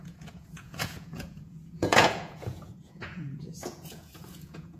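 Plastic clicks, knocks and a louder scrape about two seconds in as the lid of a small electric food chopper is taken off and set down.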